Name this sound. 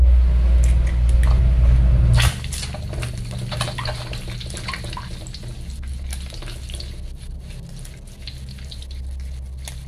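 frying egg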